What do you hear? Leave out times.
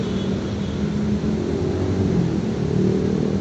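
Steady low engine drone with a constant hum, unbroken throughout.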